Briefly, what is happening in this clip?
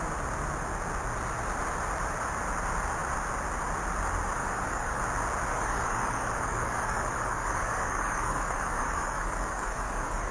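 RC Logger RC EYE One Xtreme quadcopter's electric motors and propellers running in flight, heard through its onboard camera as a steady buzz with a high whine.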